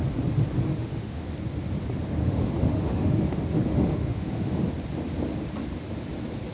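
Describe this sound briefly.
A long peal of thunder that breaks suddenly and rolls on as a low rumble, over the steady hiss of rain.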